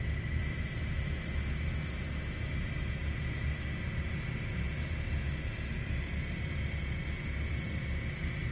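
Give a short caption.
Haas VF-6 trunnion machining center running, its trunnion table tilting and rotating: a steady low rumble with a thin, constant high whine.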